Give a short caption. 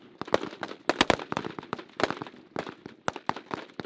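Rifle fire from several shooters on a firing line: many sharp shots in quick, irregular succession, often overlapping.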